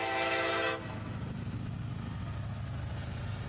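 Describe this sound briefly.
Kansas City Southern freight locomotive's horn sounding two long blasts.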